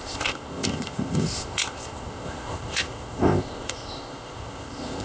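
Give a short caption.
Billhook chopping into the base of a hedge stem.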